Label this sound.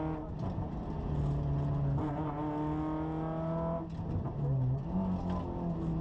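car engine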